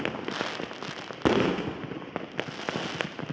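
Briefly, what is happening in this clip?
Fireworks and firecrackers going off together in a dense, continuous crackle of many small bangs.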